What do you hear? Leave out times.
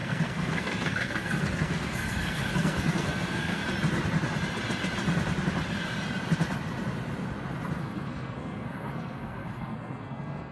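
Container freight train's loaded flatcars rolling past at close range.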